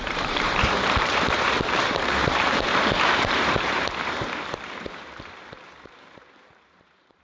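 Audience applauding after an orchestral piece ends, a dense wash of clapping that swells and then fades out to silence near the end.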